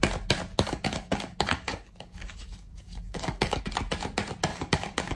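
A deck of 77 d'Alyass Ké oracle cards being shuffled by hand: a quick run of light card clicks and flicks that thins out for about a second in the middle, then picks up again.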